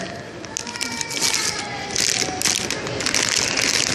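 Clear plastic bags of packaged squishy toys crinkling and crackling in irregular bursts as they are handled and shifted in a box.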